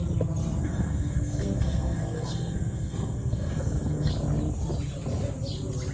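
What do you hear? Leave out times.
Birds chirping, short high calls repeating irregularly over a faint steady hiss.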